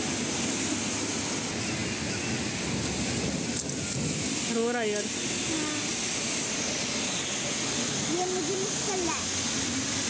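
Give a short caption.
Heavy rain falling as a loud, steady hiss, with car tyres swishing through standing water on a flooded road.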